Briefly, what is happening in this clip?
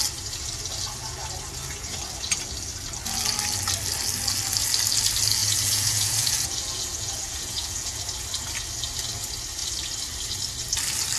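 Flour-breaded shrimp frying in hot olive oil: a steady sizzle with occasional small pops. The level jumps up and down abruptly several times.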